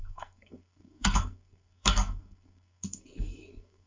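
A few soft, sparse clicks of a computer mouse, the two plainest about a second and two seconds in, against near silence.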